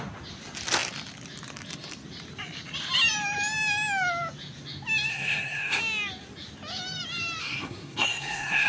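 A domestic cat meowing four times, each meow drawn out and falling in pitch, starting about two and a half seconds in. Two short sharp noises come before the meows.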